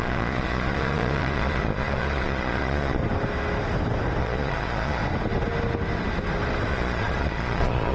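BMW R1200C's boxer twin engine running steadily while the motorcycle rides along the road, picked up close to the front exhaust header, with wind and road noise over it.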